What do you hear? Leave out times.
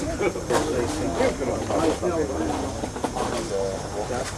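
Indistinct voices of players and onlookers talking at a distance, with a few faint scattered claps or knocks.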